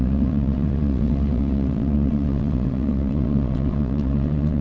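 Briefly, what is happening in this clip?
Car cabin noise while driving: a steady low road and engine rumble heard from inside the car.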